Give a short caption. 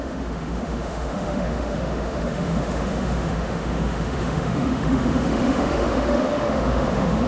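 Intro of a metal track.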